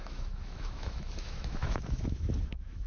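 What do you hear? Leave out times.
Wind rumbling on the microphone of a body-worn camera, with a few crunches and knocks as a person steps through snow and alder branches.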